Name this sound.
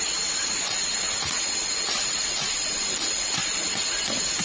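knocking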